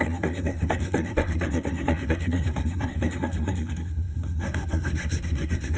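Crayon scribbling on paper in quick, even back-and-forth strokes as an area is coloured in, with a short break about three and a half seconds in.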